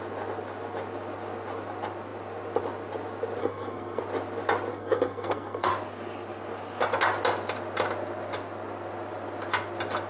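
Light, irregular clicks and metallic taps of hand tools and small metal parts being handled, over a steady low hum.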